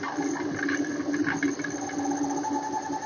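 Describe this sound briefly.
QU-BD Revolution XL 3D printer printing at 300 mm/s.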